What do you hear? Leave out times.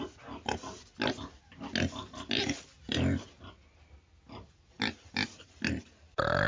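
A black domestic pig grunting, short grunts coming one after another at an irregular pace.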